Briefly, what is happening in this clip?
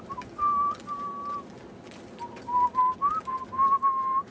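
A person whistling a tune.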